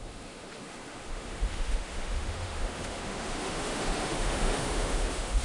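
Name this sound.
ocean waves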